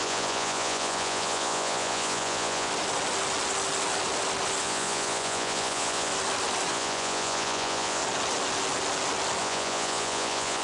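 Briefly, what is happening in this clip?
Electric motor and pusher propeller of an FX-79 flying-wing RC plane running steadily in cruise, a constant hum of unchanging pitch, under a loud, even rush of wind over the onboard camera.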